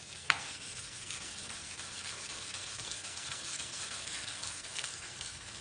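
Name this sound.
scrubbing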